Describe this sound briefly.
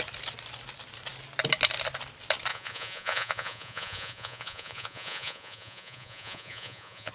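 Birds calling with short chirps and glides over a low hum.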